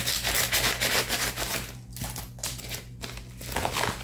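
Brown kraft-paper mailer envelope crinkling and rustling as it is handled and opened. The rustling is dense for about two seconds, then comes in shorter bursts.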